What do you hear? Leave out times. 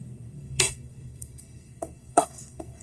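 Sliced onions being tipped and pushed from a metal bowl into a stainless steel pot: a handful of sharp clinks and knocks of metal on metal and the rustle of onions dropping, over a faint low hum.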